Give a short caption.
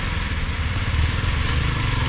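Stallion Centaur 250 Max motorcycle engine running steadily at low road speed.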